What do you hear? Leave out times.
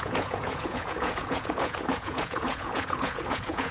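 Hands squishing and sloshing crumbled dirt through foamy water in a tub: a wet squelching and splashing.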